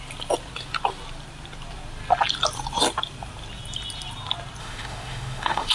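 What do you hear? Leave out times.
Close-miked wet eating sounds: lip-smacking, sucking and chewing on sticky glazed braised meat. There are scattered short wet clicks.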